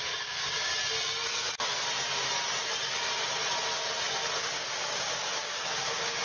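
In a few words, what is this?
angle grinder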